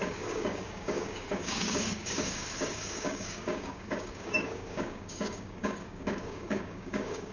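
Cordless drill driving screws to fix a shower-rail bar to the wall, running in uneven spurts with clicks and knocks.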